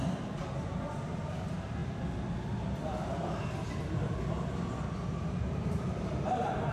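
Vienna U-Bahn line U4 metro train running along open track, a steady low rumble of wheels on rails as it passes and moves away.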